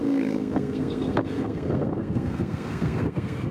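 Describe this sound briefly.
Road and traffic noise heard from a moving vehicle, with wind buffeting the microphone.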